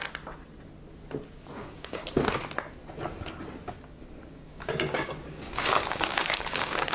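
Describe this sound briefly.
Paper flour bag crinkling and rustling as it is opened.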